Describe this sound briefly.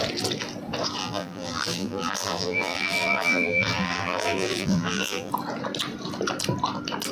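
Close-miked chewing and biting of fried fish and rice eaten by hand, with crunches and wet mouth clicks coming irregularly all the way through. A steady low hum runs underneath.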